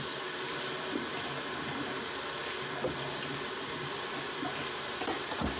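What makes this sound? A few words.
faucet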